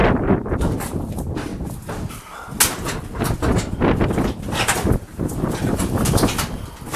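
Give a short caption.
Wind buffeting a hand-held camera's microphone, with irregular knocks and rustles from the camera being carried.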